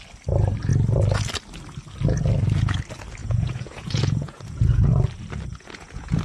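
Lionesses growling in short, low bursts about once a second as they feed on a carcass, with the tearing and chewing of hide and meat between them.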